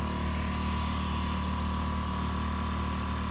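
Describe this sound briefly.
Mercury 3.5 hp four-stroke single-cylinder outboard running steadily under way at a constant pitch, pushing the kayak along, with water rushing and splashing in the wake.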